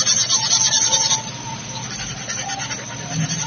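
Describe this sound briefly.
Orange sketch pen (felt-tip marker) rubbing on paper in quick back-and-forth colouring strokes.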